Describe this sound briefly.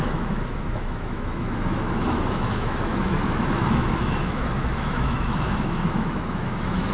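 Model trains running on the layout's track: a steady rumble and clackety-clack of small wheels and motors as a passenger train rolls past.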